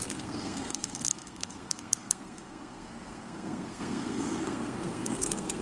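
A tiny metal spoon clicking and scraping against miniature glass dishes: scattered light ticks in the first two seconds while a powder is spooned into a small glass bowl, and another quick cluster near the end as ketchup is scraped out of a tiny cup, over a steady low room hum.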